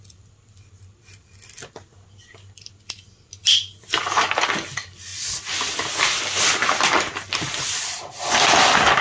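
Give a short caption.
Tape being peeled from brown kraft paper: faint picking ticks.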